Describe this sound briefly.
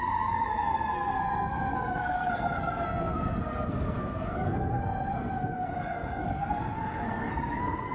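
Federal Q-style siren on a Spartan Metro Star fire engine, winding up quickly and coasting slowly down in long wails, four wind-ups in all.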